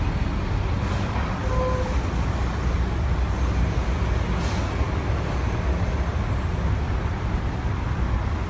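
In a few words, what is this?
dog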